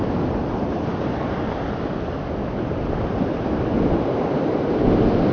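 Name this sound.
ocean surf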